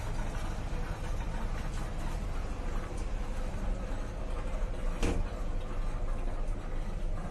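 Steady low rumble of a passenger train coach running along the track, heard from inside the coach, with a single sharp click about five seconds in.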